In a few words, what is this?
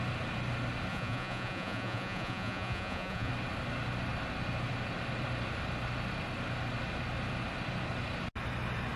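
fire engine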